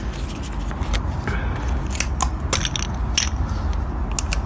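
Sharp plastic clicks as a wire hook puller grips and pops plastic wheel-bolt caps off an alloy wheel, starting about two seconds in, with a quick cluster of clicks near the end.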